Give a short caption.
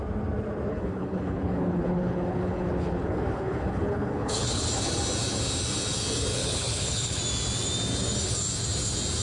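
A low machine hum.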